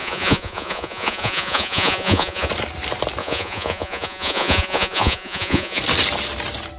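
Crumpled kraft packing paper rustling and crinkling as a hand digs through it inside a cardboard box, with irregular crackles and a few knocks against the cardboard.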